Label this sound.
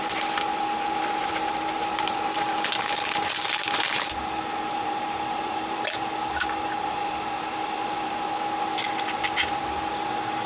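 packaging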